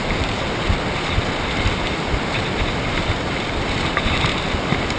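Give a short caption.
Orange Five full-suspension mountain bike rolling fast down a gravel trail: steady tyre rumble and wind noise, with the bike rattling in small clicks and knocks over the bumps.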